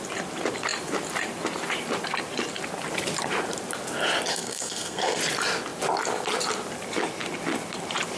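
A person chewing a mouthful of shrimp and noodles close to the microphone: many soft, irregular mouth clicks.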